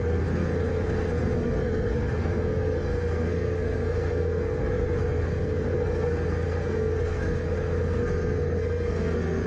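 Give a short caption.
Tractor engine running steadily under load while powering an International small square baler that is picking up and baling grass hay.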